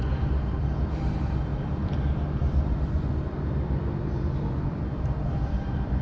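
Steady low hum with a rumble underneath, holding even with no distinct events: the background drone of a large indoor hall.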